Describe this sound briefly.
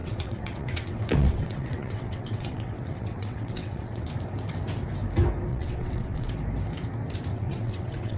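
Several kittens eating together from one plate: a steady run of wet smacking, slurping and chewing clicks.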